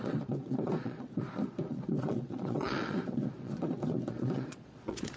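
Irregular light knocks and clacks as a cabinet and its parts are handled and shifted about, with a brief scrape about two and a half seconds in.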